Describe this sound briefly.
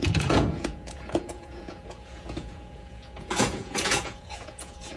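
Crisp crunching and clicking of freezer frost and ice chunks, in about a dozen short clusters with pauses between.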